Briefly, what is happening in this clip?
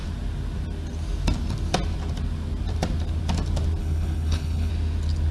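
Typing on a computer keyboard.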